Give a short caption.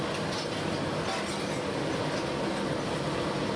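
Vadas deep-frying in a kadai of hot oil: steady sizzling.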